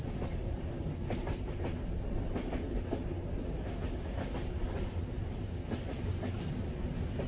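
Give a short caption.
Train running along the track: a steady low noise with the clickety-clack of wheels over the rail joints.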